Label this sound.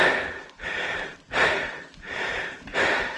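breathing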